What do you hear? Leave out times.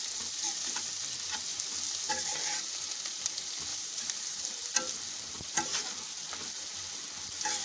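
Sliced spiny gourd (chathail) and onion sizzling steadily in oil in a non-stick frying pan. A spatula stirs them, with scattered scrapes and taps against the pan.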